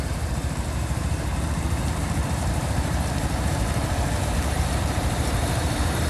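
Several garden tractor engines, among them a John Deere 140 and a Case, idling together with a steady low rumble.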